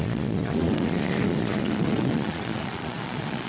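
Low rumbling noise that starts suddenly and fades away over a few seconds.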